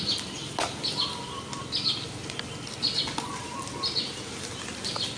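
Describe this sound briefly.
Outdoor ambience.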